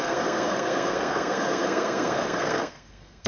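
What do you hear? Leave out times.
Handheld gas torch flame hissing steadily as it heats a snowmobile primary clutch's spider to soften the thread locker.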